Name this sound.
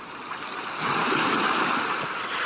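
waves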